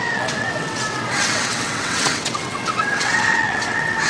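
Feral chickens calling, with a rooster crowing: two drawn-out high calls, one just after the start and one about two and a half seconds in.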